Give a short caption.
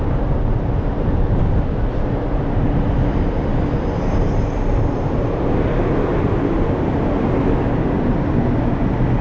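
A car driving on city streets: steady road and engine noise.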